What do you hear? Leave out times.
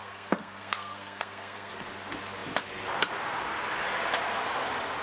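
Coconuts crackling as their shells are burned, with many sharp clicks and knocks scattered through, over a steady low hum that comes and goes.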